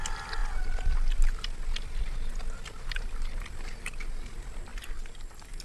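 A steady low rumble, with scattered small clicks and crackles of rice and chicken being eaten by hand off a banana leaf laid on a plastic sheet.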